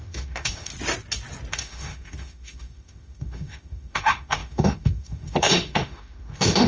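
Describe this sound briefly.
Golden retriever puppies pawing and mouthing at a glass door.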